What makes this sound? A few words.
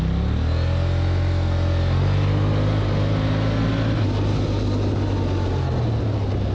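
ATV engine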